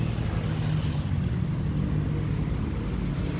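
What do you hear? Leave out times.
Steady rumble of motor vehicles and road traffic.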